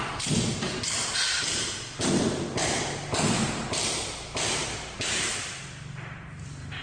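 Repeated sharp knocks, roughly one or two a second, each followed by echo off a bare room. They thin out late on, with one last knock near the end.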